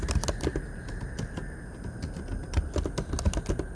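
Computer keyboard being typed on: faint, quick, irregular key clicks as code is entered.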